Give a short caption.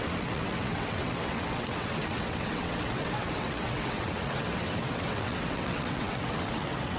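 Torrent of floodwater rushing down a street in heavy rain, a steady, unbroken rush of water.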